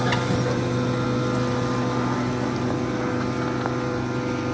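Sunnen honing machine running with a steady hum while a connecting rod's big end is honed on its stone mandrel, resizing the bore to spec after new ARP rod bolts distorted it.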